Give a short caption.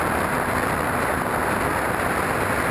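Steady, loud rushing noise of a radio-controlled model aeroplane in flight, heard from a camera riding on it: airflow over the microphone mixed with the drone of its motor and propeller.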